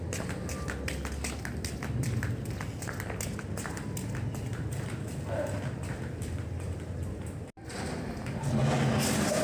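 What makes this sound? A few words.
flip-flops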